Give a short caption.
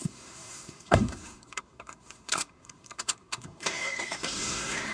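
Someone getting into a car.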